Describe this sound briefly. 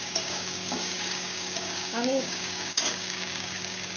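Chopped onion and garlic sizzling in oil in an aluminium kadai, fried nearly golden. A spatula stirs them, scraping and knocking against the pan a few times.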